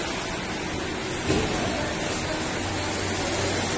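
Steady rushing roar inside a road tunnel with a low hum underneath, and a brief louder bump about one and a half seconds in.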